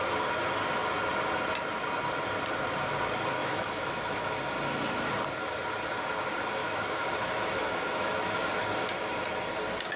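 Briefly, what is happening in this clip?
Steady rushing noise of a gas burner flame under a small pan of boiling pork sukiyaki, with a few light clinks of a metal ladle against the pan.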